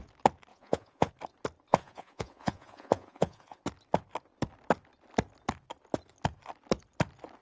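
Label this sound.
horse hooves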